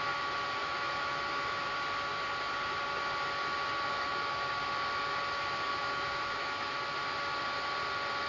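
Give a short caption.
3D-printed centrifugal compressor driven by a 120 mm PC case fan, running steadily: a constant rush of air with a steady whine of several tones.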